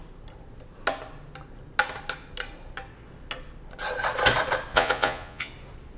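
Metal tongs clicking and scraping against a sauté pan as chard stems are turned in it: many short, irregular clinks, some ringing briefly.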